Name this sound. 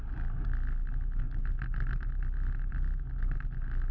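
ATV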